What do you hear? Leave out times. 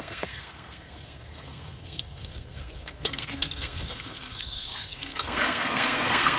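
Water spraying from a garden hose nozzle and splashing onto cookware being rinsed, with occasional knocks as the pots and boards are handled.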